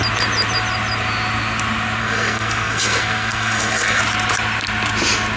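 Claas Jaguar self-propelled forage harvester running steadily under load while chopping whole-crop cereal, a constant low engine hum with a few sharp ticks.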